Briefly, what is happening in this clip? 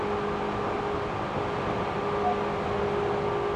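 Seibu 3000 series electric train heard from inside the car while running: a steady rumble of wheels on rail with the steady hum of its chopper control and traction motors.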